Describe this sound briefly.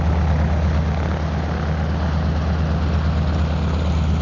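A formation of about a dozen light helicopters (Robinson R22s and R44s with a Bell 505) approaching, their rotors and engines making a loud, steady drone with a deep low hum.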